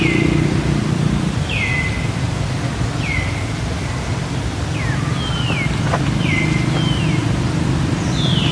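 An animal's short, high calls, each sliding down in pitch, about eight of them a second or so apart, over a steady low hum.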